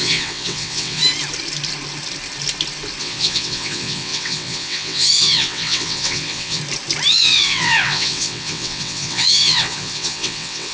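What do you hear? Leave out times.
Tap water running steadily into a sink while a young kitten is rinsed under it, mewing.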